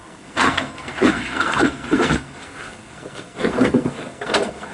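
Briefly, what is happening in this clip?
Scattered light knocks and clunks of plastic remote-control toy cars being put down on a shelf and picked up, with shuffling as a person moves about.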